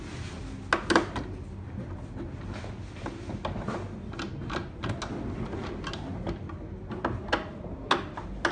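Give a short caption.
Irregular clicks and knocks of a screwdriver and hands on the plastic hopper housing of a Melitta Passione coffee machine being taken apart.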